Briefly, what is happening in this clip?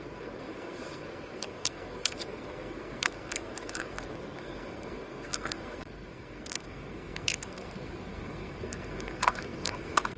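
Sharp taps and cracks of a knife blade striking eggshells to crack them open, scattered irregularly through the first two-thirds, over a steady background hiss.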